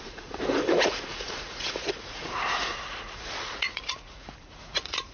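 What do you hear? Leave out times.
Scattered sharp clicks, crackles and short scrapes of handling and movement on frozen ground.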